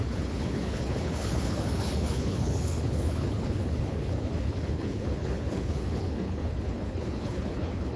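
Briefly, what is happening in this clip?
Freight train passing, its cars rolling by with a steady low rumble.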